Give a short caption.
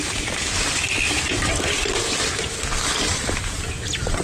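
Polygon Bend R2 gravel bike ridden over a rough path, its parts rattling and clicking over the bumps.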